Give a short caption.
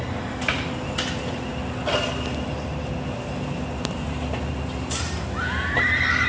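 Construction plant machinery running steadily, a diesel drone with a constant low hum, broken by scattered metallic knocks and clanks.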